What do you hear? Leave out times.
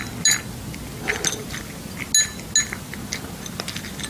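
Toy poodle eating dry kibble from her bowl: crunching and chewing.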